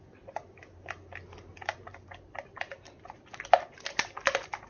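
Spatula stirring thickening slime in a glass bowl: irregular wet, sticky clicks, busier and louder about four seconds in. The slime is just beginning to thicken as activator is worked in.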